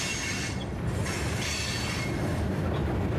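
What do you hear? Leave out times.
Freight cars of a CSX train rolling past close by on curving track. The steel wheels clatter over the rail joints, with a high squeal from the wheels on the curve.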